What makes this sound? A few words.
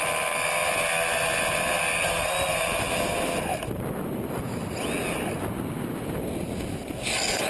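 tricopter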